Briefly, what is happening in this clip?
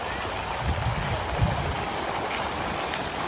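Water pouring steadily from a fountain spout shaped like a giant wine bottle and splashing into a pool.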